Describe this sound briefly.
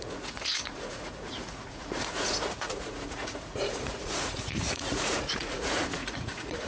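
Steel workpieces being handled and fitted together: scattered metal clicks, clinks and rubbing as a turned tool-steel spigot and a steel rod are worked into the bore of a steel tool-post base plate.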